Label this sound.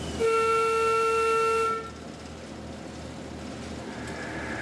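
diesel locomotive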